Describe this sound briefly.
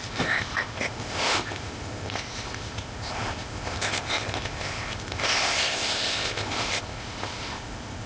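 A wooden knife box handled with cotton-gloved hands.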